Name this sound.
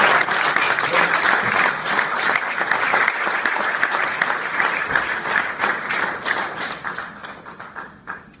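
applause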